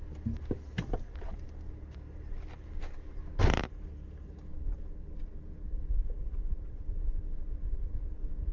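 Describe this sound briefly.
Jeep Cherokee XJ driving on a dirt road: a steady low rumble of engine and tyres.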